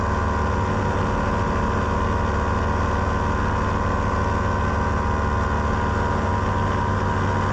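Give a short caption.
Paramotor trike's engine and propeller running steadily, one even drone that holds the same pitch throughout.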